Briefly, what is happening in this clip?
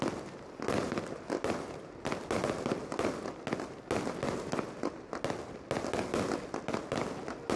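Fireworks display.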